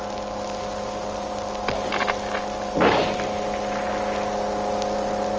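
A steady hum made up of several fixed pitches. There are faint clicks about two seconds in and a brief muffled thump a little after three seconds.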